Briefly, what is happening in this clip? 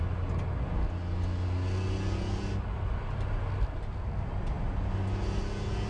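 BMW E46 M3's 3.2-litre straight-six heard from inside the cabin, its engine note rising several times as the car accelerates, over steady road and tyre noise.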